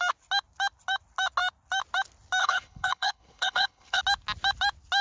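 Nokta Makro Simplex metal detector giving a run of short, same-pitched target beeps, often in pairs, as the coil sweeps back and forth over a buried target. The screen shows a target ID around 30, which she takes for likely aluminium.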